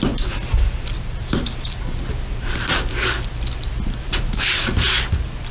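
Utility knife blade cutting the corners off a LokBuild build-surface sheet on a G10 flex plate: a few light clicks, then short scraping strokes about two and a half and four and a half seconds in.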